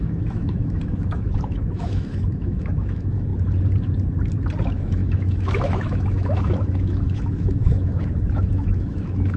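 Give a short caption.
A steady low hum from the small fishing boat with light water sounds.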